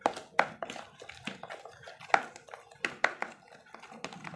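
A metal spoon stirring a thick, wet egg-and-milk-powder bait mix in a plastic bowl, with irregular clicks and taps of the spoon against the bowl a few times a second.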